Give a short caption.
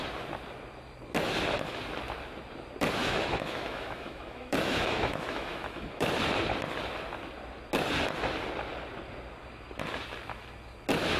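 Lesli Chain Smoker firework battery firing shot after shot.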